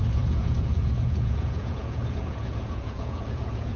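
A vehicle engine idling with a steady low rumble.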